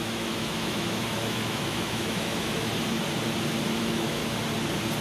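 R160A subway train standing at the platform with its doors open: the steady hum and rush of its running equipment, with a low held tone.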